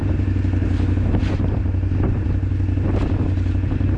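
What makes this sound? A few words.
vehicle engine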